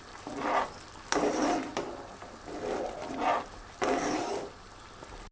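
Metal spoon stirring a saucepan of simmering lentil soup, with about five louder swishes as the spoon sweeps through the thick liquid.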